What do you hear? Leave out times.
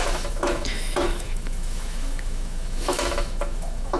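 Kitchen knife scoring the fat of a raw pork belly on a wire rack in a metal sheet pan: irregular short scraping cuts and sharp metallic clicks.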